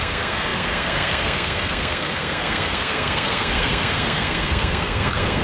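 Heavy rain pouring down in a storm, a steady dense hiss with a few faint ticks near the end.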